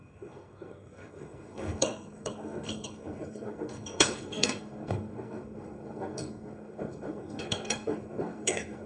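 Metal utensils clinking and knocking against dishes in irregular strikes, with a steady low hum that starts about one and a half seconds in.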